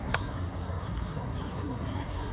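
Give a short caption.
Distant drone of a twin-turboprop ATR 72-600's Pratt & Whitney PW127M engines and propellers on approach.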